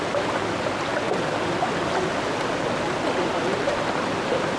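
Fast-flowing floodwater rushing past in a steady, even wash of noise, with a few small sharp ticks in the first two seconds.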